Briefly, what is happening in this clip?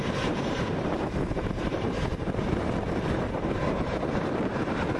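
Jet engines of a Boeing 777 airliner moving along the runway, a steady deep noise, with wind buffeting the microphone.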